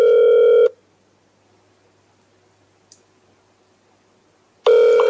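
Telephone ringback tone of an outgoing call, heard through a mobile phone's loudspeaker: a steady buzzing tone that stops after about a second, then silence, then the tone rings again near the end.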